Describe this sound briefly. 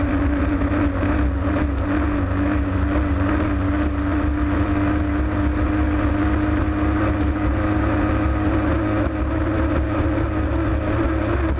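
Racing hydroplane's engine running hard at a steady high speed, heard from on board as a loud steady drone over rushing water and wind.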